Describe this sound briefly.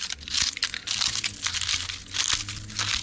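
Hand secateurs snipping through dead, dry sedum stems near the soil: an irregular run of crisp snaps, mixed with the crunch and rustle of the brittle stalks being handled.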